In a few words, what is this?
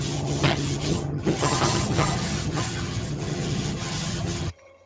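paper towel wiping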